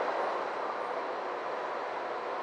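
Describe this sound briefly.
Car driving on a city street, heard from inside the cabin.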